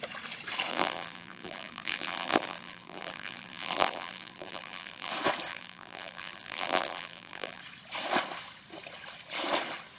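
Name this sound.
water splashing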